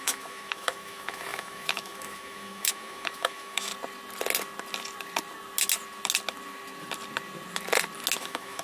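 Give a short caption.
Thin plastic water bottle crackling and clicking in the hands as it is squeezed and released to suck up egg yolks and let them out again. Irregular sharp crinkles and clicks.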